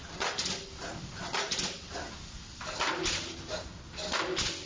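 Automatic pallet nailing machine running, its nailing heads firing in short sharp bursts of hiss and clatter, about one burst or quick pair of bursts every second and a bit, over a low steady machine rumble.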